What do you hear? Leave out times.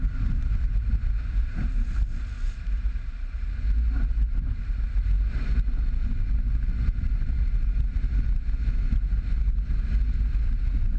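Jeep Patriot driving on a rough dirt road: a loud, steady low rumble of engine and tyres, with wind buffeting the microphone.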